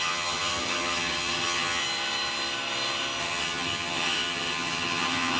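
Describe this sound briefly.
Cabinet table saw running and ripping a wooden plank pushed along the fence, the blade cutting to a marked stop line in a stopped cut.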